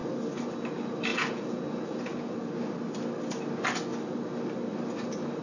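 Light rustling and clicks of PC cables being handled and pushed into place inside a computer case, with two sharper clicks about one and a half seconds in and near four seconds, over a steady low hum.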